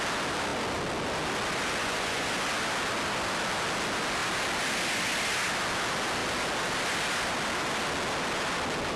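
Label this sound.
wind noise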